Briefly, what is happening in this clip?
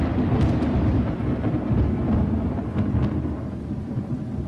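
Steady rain falling.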